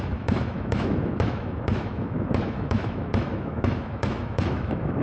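Daytime fireworks: a steady string of sharp firework bangs, about two a second, each a short crack.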